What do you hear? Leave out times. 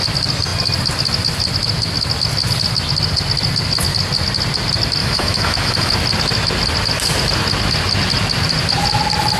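Steady outdoor insect chorus, a fast-pulsing high buzz, over a low steady rumble.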